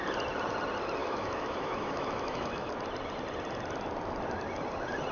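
Spinning reel being cranked steadily to retrieve a hooked fish, over a steady rushing background noise.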